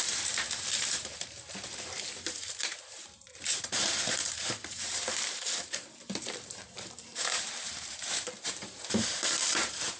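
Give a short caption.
Bubble wrap and plastic packaging film crinkling and rustling in irregular bursts as they are pulled off and handled.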